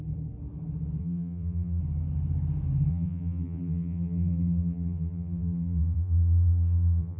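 A low rumble that builds from about half a second in, is loudest in the middle and eases off near the end.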